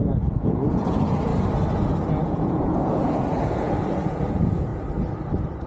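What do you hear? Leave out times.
A road vehicle passing by.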